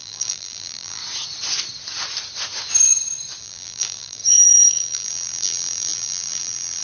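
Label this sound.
insects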